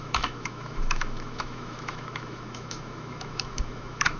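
Computer keyboard typing: irregular, scattered key clicks with short pauses between them, over a steady low hum.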